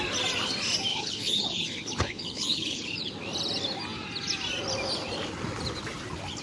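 Small birds chirping over the wet rustling and dripping of a fishing net being hauled into a boat, with one sharp knock about two seconds in.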